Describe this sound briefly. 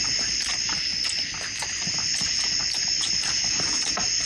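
Steady high-pitched chorus of night insects that drops out briefly now and then, with scattered faint clicks.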